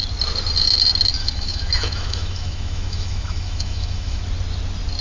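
Outdoor ambience: a steady low wind rumble on the microphone, with a high insect chirring through the first second and a half and a few faint clicks.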